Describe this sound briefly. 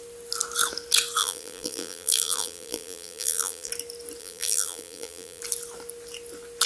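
Close-up mouth sounds of a person biting and chewing hard pieces of dried black clay-pot paste: irregular crisp crunches and clicks, with a faint steady hum underneath.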